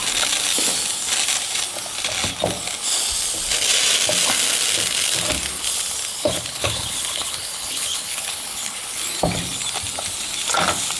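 Steady sizzling hiss from the Bowman Seahawk model steam boat's boiler as steam is raised, with scattered light clicks and knocks.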